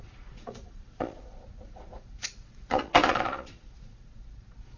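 Floral shears snipping a flower stem with one sharp click, followed by a louder clatter and rustle as the shears are set down on a wooden table and the leafy stem is handled. A few lighter taps and clicks of handling come before.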